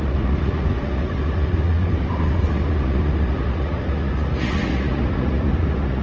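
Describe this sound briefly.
Z22500 (MI2N) RER E electric train pulling away from the platform and running off into the tunnel: a steady rumble with several steady tones that weaken as it draws away. A few short, sharper noises break through along the way.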